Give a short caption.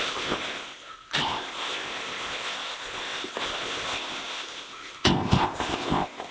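Rummaging through rubbish in a bin.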